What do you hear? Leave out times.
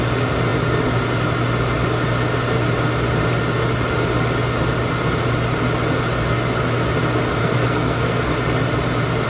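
80% AFUE gas furnace firing with its burners lit and its draft inducer motor running: a steady hum over an even rushing noise. The circulating blower has been disconnected, so the furnace is overheating on purpose to test the high-temperature limit switch.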